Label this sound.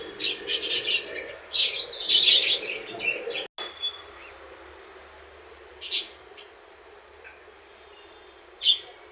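parakeet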